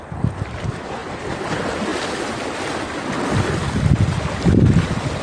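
Small sea waves washing over and around shoreline rocks, a steady surf hiss that swells about a second in. A short low thump about four and a half seconds in.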